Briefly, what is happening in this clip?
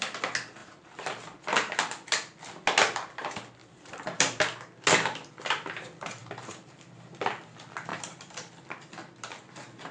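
Clear plastic packaging crinkling and crackling as a sealed pack is torn open and handled. The crackles come fast and irregular, with louder flurries now and then.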